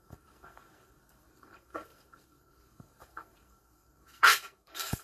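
Hands tending a small campfire in a rock crevice: scattered light clicks and taps, then two loud rustling bursts near the end, the second ending in a thump.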